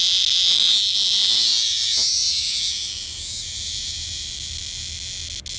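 Annual cicada held between fingers giving a loud, steady, high buzz, its distress call, which weakens about two and a half seconds in. Two short handling knocks near the end.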